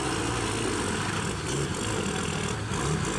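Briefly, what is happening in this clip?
Jeep CJ's swapped-in Cummins diesel engine revving hard and easing off again and again, its pitch rising and falling in waves, as the mud-tyred Jeep pulls through mud.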